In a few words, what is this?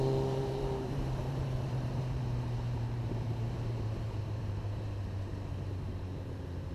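motorcycle engine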